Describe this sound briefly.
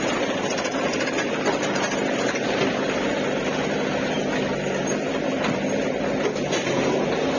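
John Deere 5045 D tractor's three-cylinder diesel engine running steadily under load as it hauls a trolley heaped with soil across a soft, ploughed field.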